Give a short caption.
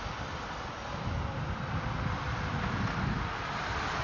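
Docklands Light Railway train running along an elevated viaduct at a distance, with wind buffeting the microphone in low gusts.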